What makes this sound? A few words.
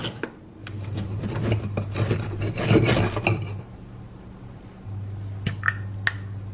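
knife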